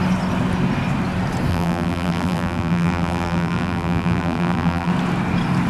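Steady low engine hum at a constant pitch, over a noisy wash.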